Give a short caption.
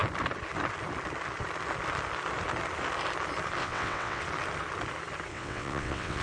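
Wind rushing and buffeting over a phone's microphone on a moving motorcycle, a loud, gusting rumble with crackles that rises and falls irregularly.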